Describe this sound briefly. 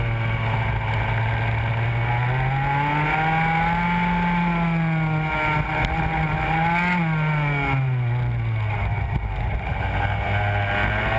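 Go-kart engine at racing speed, heard from on board. Its pitch climbs under acceleration on the straights and drops off as the kart slows for each corner, over and over.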